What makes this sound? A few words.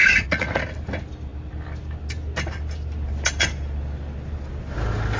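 power drill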